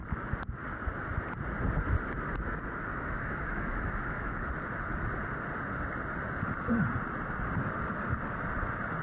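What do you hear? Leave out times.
Steady rushing roar of a waterfall, with wind buffeting the microphone and a few knocks from handling.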